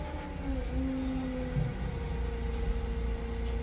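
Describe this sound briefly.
ZW50 wheel loader's engine running, heard from inside the cab over a steady low machinery drone.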